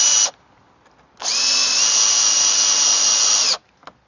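Cordless drill driving a screw through a mounting bracket into a timber board. The motor whine stops about half a second in, then runs again for about two and a half seconds, stepping up in pitch as it starts, and cuts off sharply.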